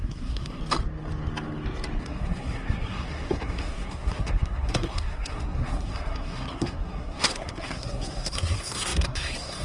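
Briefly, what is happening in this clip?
Wires and a straightened metal coat hanger being pulled through a truck door's rubber wiring boot: scraping and rubbing with many small clicks of handling, over a steady low rumble.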